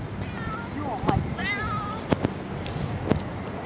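A tabby stray cat meowing insistently, about three short cries in the first two seconds, with a few sharp taps later on.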